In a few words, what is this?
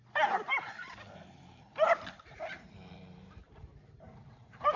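dog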